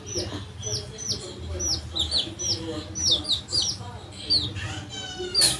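Young chicks peeping: many quick high chirps, each falling in pitch, often overlapping. Near the end comes a longer call, then a sharp click.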